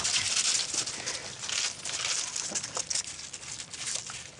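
Irregular crunching and clicking of steps on icy, snow-covered ground.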